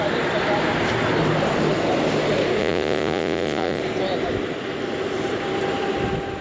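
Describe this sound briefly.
Rushing wind noise on the microphone, with a motorcycle running slowly underneath.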